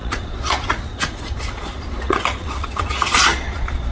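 Soft crinkles and rustles of a paper gift envelope being handled and opened, a few short crackles and a longer rustle near the end as a card is pulled out.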